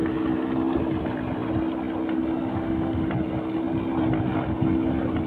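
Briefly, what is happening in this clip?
A tubewell pump running with a steady, unchanging hum, over the rush of water pouring from its outlet pipe and splashing in the channel.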